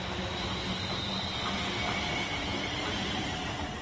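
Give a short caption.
Two coupled Class 350 Desiro electric multiple units pulling away and passing close by. Their traction whine rises in pitch as they gather speed, under a growing rumble of wheels on the rails as the coaches go past.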